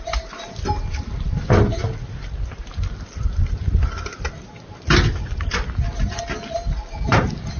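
Heavy knocks and thuds from a hollow concrete block and a wooden plank door being handled, four loud knocks a few seconds apart with scraping and shuffling between. A farm animal calls faintly behind them.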